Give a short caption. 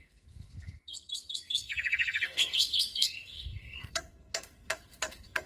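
Black-winged myna (jalak putih) singing loud, fast phrases of rapidly repeated chattering notes, one burst after another with short pauses between them.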